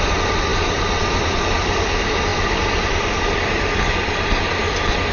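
Blow dryer running steadily on a Shih Tzu's wet coat: an even rush of air with a motor hum of a few steady tones.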